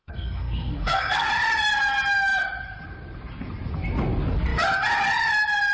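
A rooster crowing twice, two long calls each falling slightly in pitch toward the end.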